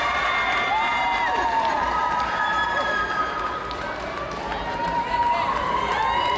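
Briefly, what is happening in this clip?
A small crowd cheering and whooping.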